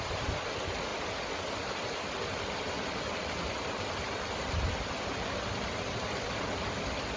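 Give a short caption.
Small waterfall pouring over stone steps into a stream: a steady rush of splashing, churning water.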